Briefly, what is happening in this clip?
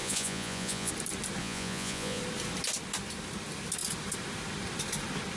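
Cockpit switches on an Airbus A319's pedestal and overhead panel being clicked one after another: a string of sharp clicks.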